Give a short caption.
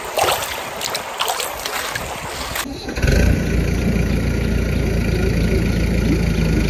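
Bare feet stepping and splashing in a shallow, stony stream, with sharp splashes over the running water, after a quiet stretch.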